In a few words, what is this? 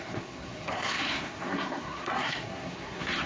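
cooking utensils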